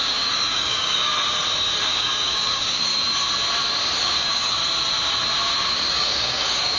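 Steady hiss with a high, slightly wavering tone running through it.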